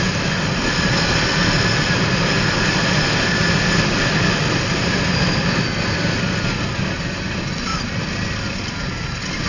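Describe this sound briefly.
Quad bike (ATV) engine running steadily under way on a dirt track, its pitch rising and falling a little with the throttle, heard from the rider's seat.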